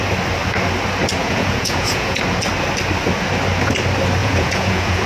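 Close-miked chewing of a mouthful of noodles: a dozen or so short, sharp wet mouth clicks at irregular intervals over a low steady hum.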